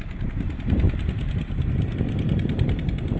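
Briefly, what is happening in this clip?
Engine of a two-wheel walk-behind tractor running steadily in a rapid even chug, under an uneven low rumble of wind on the microphone.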